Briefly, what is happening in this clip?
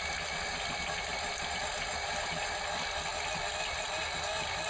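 Small battery-powered electric oil extractor pump running, a steady whine with several tones, drawing engine oil out through the dipstick tube.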